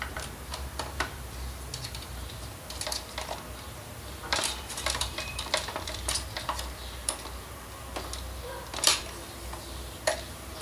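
Hand screwdriver turning a small screw into a projector's plastic chassis: faint, irregular clicks and ticks of the tool tip and screw.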